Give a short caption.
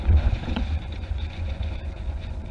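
Wind rumbling on the microphone of a board-mounted camera on a Severne RedWing windfoil board.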